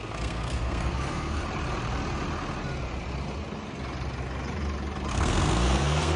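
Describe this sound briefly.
Diesel tractor engines revving hard under load, their pitch surging up and down, as two tractors pull against each other in a tug-of-war.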